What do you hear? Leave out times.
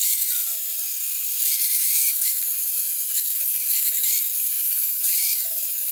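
Angle grinder with a sanding disc shaping a wooden axe handle.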